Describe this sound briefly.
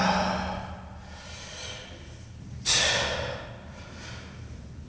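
A man breathing hard from exertion during repeated forward-bending stretches.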